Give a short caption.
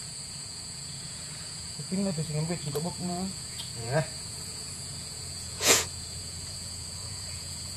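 Insects chirring steadily in two constant high-pitched tones.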